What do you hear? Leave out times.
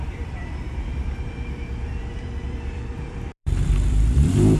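Porsche 911's flat-six engine idling with a steady low rumble.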